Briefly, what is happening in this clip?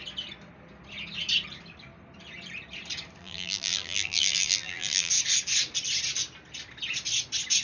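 A flock of caged budgerigars chattering and chirping continuously, many birds at once, in louder and quieter waves.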